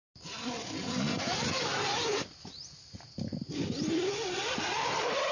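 Outdoor morning ambience: a steady hiss with faint wavering calls and a few short chirps. It starts after a moment of silence and drops out for about a second midway.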